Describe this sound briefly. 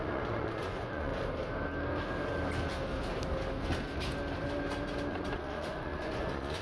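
Ride inside a moving city transit vehicle: a steady rolling rumble with whining tones that glide slowly up and down in pitch as it changes speed, and scattered light rattles.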